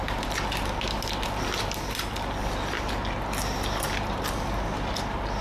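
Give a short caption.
Mukbang eating sounds: chewing and crunching of crispy bánh xèo (Vietnamese crispy pancake) and fresh greens, heard as scattered sharp crackles and clicks over a steady background hiss.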